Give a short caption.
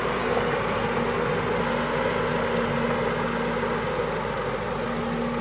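Caterpillar E120B hydraulic excavator's diesel engine running steadily under digging load as the boom scoops soil and swings it to a dump truck.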